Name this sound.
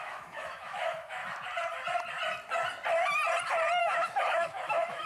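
dog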